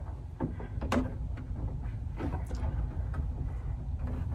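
A few faint, irregular clicks and ticks of a screwdriver and hands on the iMac G3's plastic case as its bottom cover is screwed back on, the clearest click about a second in.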